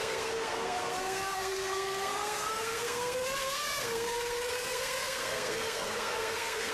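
Formula 1 cars' V8 engines running at high revs past the track. The pitch climbs, drops once about three and a half seconds in, then climbs again, over a steady rush of noise.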